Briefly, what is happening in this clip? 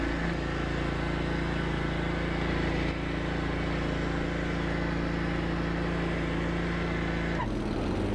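Engine of a Snapper Pro walk-behind commercial lawn mower starting up and running steadily.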